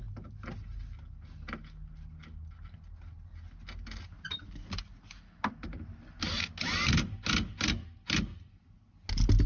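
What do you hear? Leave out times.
John Deere 410G backhoe pilot control pedestal arm being worked up and down on its freshly replaced gas cylinder, giving sharp clunks and knocks as it is moved and hits its stops.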